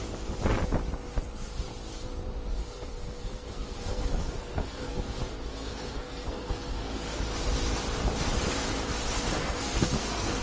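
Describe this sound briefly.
Fishing boat under way at speed: a steady engine drone with strong wind buffeting on the microphone and water rushing past the hull. Occasional thumps come as the hull hits the chop.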